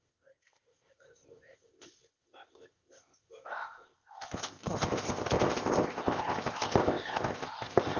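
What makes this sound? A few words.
paintball marker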